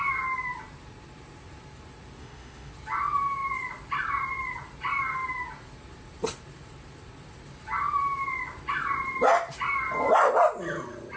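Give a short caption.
Recorded dog howls and yips of different breeds playing from a TV, answered by dogs in the room barking and howling. The first part holds groups of three short, high calls.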